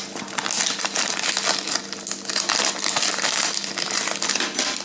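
Small clear zip-lock plastic bag crinkling and crackling as fingers open it and work offset fishing hooks out of it, with a sharp click right at the start.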